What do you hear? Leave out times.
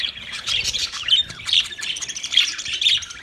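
A flock of budgerigars chattering: a dense, continuous mix of high chirps, warbles and squawks from many birds at once.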